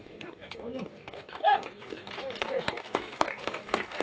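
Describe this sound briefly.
Scattered hand clapping from a small crowd, irregular and uneven, with voices calling out over it.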